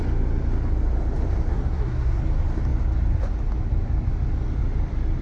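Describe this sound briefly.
Ford Bronco engine running as the SUV crawls up a steep sandy hill.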